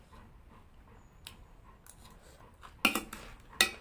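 A fork clicking and scraping lightly on a plate of noodles and papaya salad. About three seconds in come two short, sharp crackles, close together, that are the loudest sounds here.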